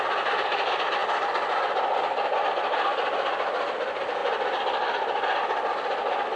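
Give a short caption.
Steam-hauled express train, LNER A4 locomotive 4464 'Bittern' and its coaches, running away from the listener. The rumble and clatter of the wheels on the rails fade steadily into the distance.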